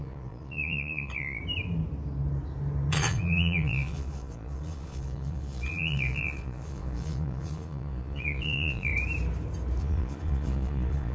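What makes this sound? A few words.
bird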